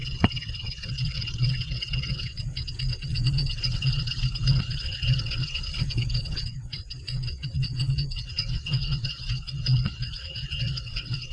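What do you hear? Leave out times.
Magnetic stir plate running with a steady low hum and a faint high whine, with scattered small clicks and taps as the buret stopcock and glassware are handled.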